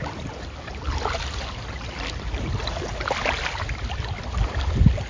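Paddle strokes splashing and dripping as an inflatable packraft is paddled through floodwater, over a steady low rumble, with the loudest splash about five seconds in.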